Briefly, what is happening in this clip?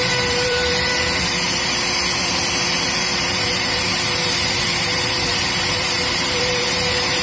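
A CNC router spindle running at 30,000 RPM gives a steady whine while a 1/4-inch two-flute down-cut bit cuts a 3 mm deep pass through a wooden sheet at 3000 mm/min. Dust-extraction suction through the shroud hose adds a steady rushing noise.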